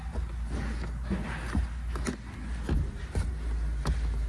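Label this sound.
car interior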